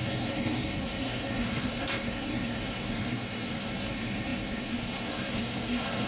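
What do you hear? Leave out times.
Cincinnati-Milacron Arrow 1000 CNC vertical machining center powered up and humming steadily, with several steady tones.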